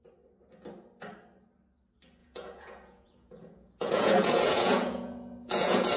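Ratchet wrench clicking quickly as it runs a nut down a bolt on the steel carrier frame. There are a few light clicks first, then two loud spells of fast clicking, one starting about three and a half seconds in and a second near the end.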